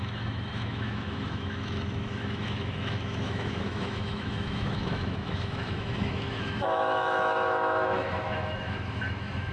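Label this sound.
train horn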